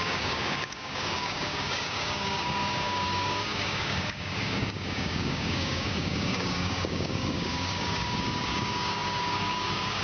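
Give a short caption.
Case tracked excavator's diesel engine running steadily under load.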